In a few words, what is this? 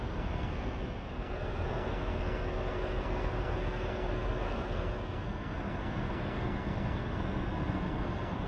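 truck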